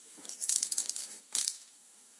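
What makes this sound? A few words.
fabric rustling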